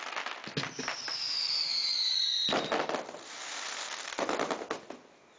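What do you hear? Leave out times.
Ultimate Devastation 200-shot finale cake firing a rapid barrage: a dense, machine-gun-like run of shots and bursts with crackle and several whistling tones that fall in pitch.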